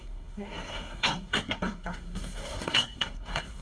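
Ceramic plates and bowls clinking against each other as they are handled and set down: a run of about six sharp clinks, two of them louder.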